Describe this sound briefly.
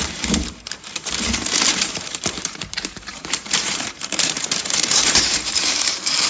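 Tissue paper and plastic packaging crinkling and rustling as it is unwrapped by hand.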